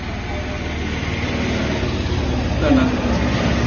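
A motor vehicle running on a nearby road, its low rumble growing steadily louder as it approaches.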